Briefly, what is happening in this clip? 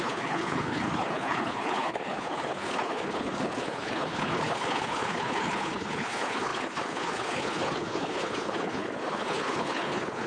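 Heavy truck's diesel engine running steadily.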